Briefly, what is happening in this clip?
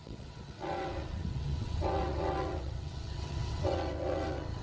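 Air horn of a Florida East Coast GE ES44C4 diesel locomotive sounding three blasts, the last the longest, over the steady low rumble of the approaching locomotives.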